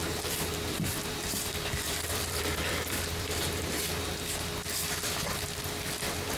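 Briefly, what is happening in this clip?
Spoon stirring flour and water in a plastic mixing bowl, a first mix of a still-floury bread dough. It is faint.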